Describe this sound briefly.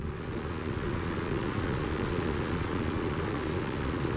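Hurricane-force wind rushing and buffeting the microphone in a steady roar of noise.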